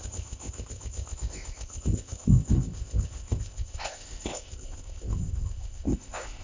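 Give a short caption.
Film battle soundtrack at low level: the fast, continuous rattle of Gatling guns firing over a low rumble.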